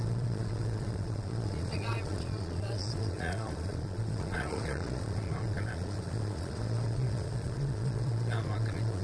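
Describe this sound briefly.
Car engine and tyre noise heard inside the cabin while driving on a snow-covered road. The engine's steady drone steps up and down in pitch a few times.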